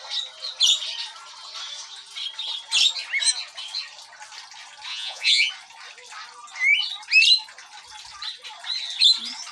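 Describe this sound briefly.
Javan myna calling without pause in a rapid, varied run of harsh squawks, clicks and short whistled notes sliding up and down in pitch.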